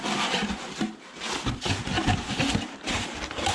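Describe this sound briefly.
Cardboard box being opened by hand: the flaps scrape and rustle as they are pulled free and folded back.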